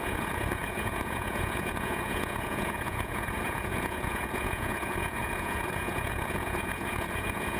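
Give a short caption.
Kubota tractor's diesel engine running steadily, driving a PTO rotary cutter (bush hog) that is mowing grass, with a steady whine over the engine's rumble.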